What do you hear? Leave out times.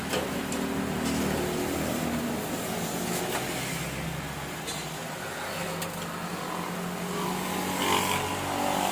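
Low, steady engine rumble from a motor vehicle, swelling and easing.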